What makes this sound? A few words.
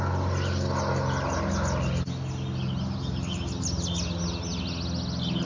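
airplane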